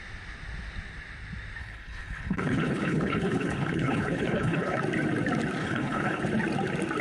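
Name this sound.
scuba bubbles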